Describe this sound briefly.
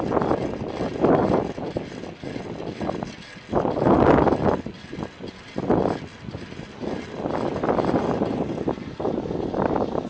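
Outdoor street noise heard through the built-in microphone of a moving Yi 4K Action Camera.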